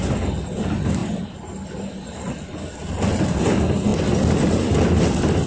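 Inside a moving NefAZ 5299 city bus: the rumble of its Mercedes-Benz M906 LAG natural-gas engine and road noise, with rapid clicks and rattles from the body. It grows louder about three seconds in and eases just before the end.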